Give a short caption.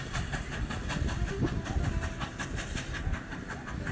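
Steam locomotive hauling carriages past, its exhaust beats and wheel clatter on the rails in a quick, steady rhythm.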